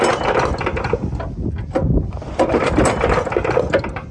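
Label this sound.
engine cranking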